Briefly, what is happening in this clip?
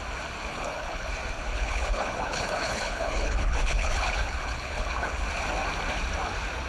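Water rushing and splashing around an inner tube as it slides down an open water-slide channel, with wind buffeting the microphone.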